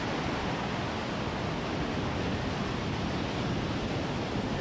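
Ocean surf breaking and washing up the sand: a steady rush of noise.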